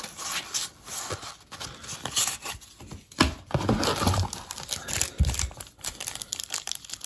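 A card pack's wrapper being torn open and crinkled by hand, an irregular run of crackling and tearing.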